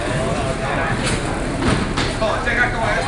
Zhongzheng Rd., Xizhi Dist. - Traditional markets
4 November, ~08:00